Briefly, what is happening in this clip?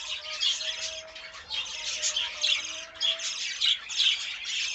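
A flock of budgerigars chattering, many birds calling at once in a continuous mix of short chirps, warbles and squawks.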